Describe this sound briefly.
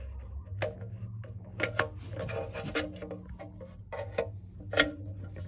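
Plastic union cap being hand-screwed onto the threaded port of a Grundfos Scala2 pump housing: irregular rubbing and scraping of the threads with scattered sharp clicks.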